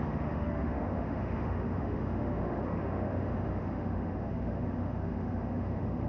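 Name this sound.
hum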